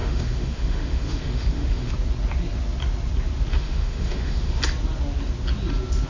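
A man bites into and chews a sticky caramel-glazed chicken wing close to the microphone, with irregular small clicks and smacks of the mouth, over a steady low hum.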